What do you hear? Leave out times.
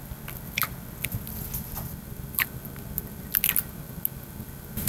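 Scattered sharp clicks and taps of a small cup and utensils against a glass bowl as lemon juice is added to hot soy milk, a few of them in quick pairs.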